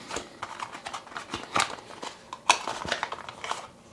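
Cardboard packaging being handled: light, irregular rustles and clicks as a folded card insert is worked open and a coiled cable is taken out of the box.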